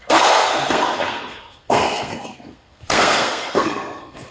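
Badminton rackets striking a shuttlecock in a rally: three sharp hits, about a second and a half apart. Each one rings on briefly in a reverberant metal-walled hall.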